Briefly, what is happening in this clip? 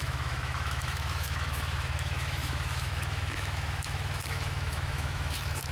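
Steady low rumble with scattered faint clicks and crunches of people eating crispy barbecued duck.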